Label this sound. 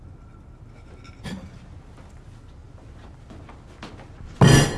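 glass clinks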